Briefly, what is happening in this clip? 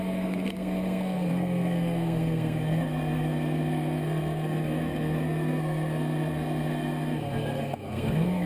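Kawasaki Ninja 250R's parallel-twin engine running under way at fairly steady revs, heard from a bike-mounted camera with steady wind rush.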